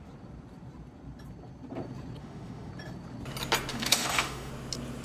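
Low steady room hum, then from about three and a half seconds in, a run of clinks and clatters of dishes and cutlery at a meal table.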